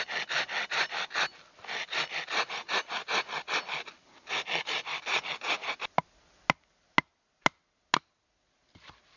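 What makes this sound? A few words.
hand saw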